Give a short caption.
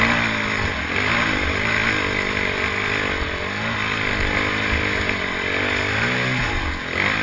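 Single-cylinder dual-sport motorcycle engine climbing a rough dirt trail, its pitch rising and falling again and again as the throttle opens and closes. Wind rushes over the helmet-mounted microphone.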